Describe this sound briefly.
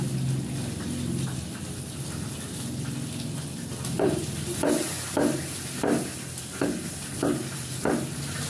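A cleaver chopping bamboo shoots on a thick wooden chopping block.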